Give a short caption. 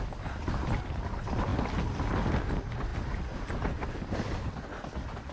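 Mountain bike ridden down a wet, muddy downhill trail: wind buffeting the camera microphone over the rumble and rattle of tyres and bike on the rough ground.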